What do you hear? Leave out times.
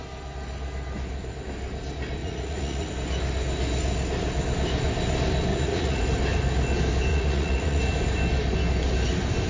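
BNSF coal train led by EMD SD70MAC diesel-electric locomotives approaching with a low rumble.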